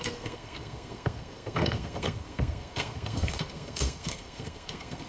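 The 3/8-inch saw chain of a DEDRA DED8701 electric chainsaw being fitted and pulled taut by hand on the bar and drive sprocket: scattered metallic clicks and rattles of the chain links, with the sharpest click about three and a half seconds in.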